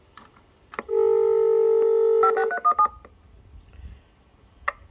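Railway station help-point intercom: a click as the green information button is pressed, then a steady telephone-style tone for about a second and a half, followed by a quick run of dialing beeps as the unit calls the automated next-train information line.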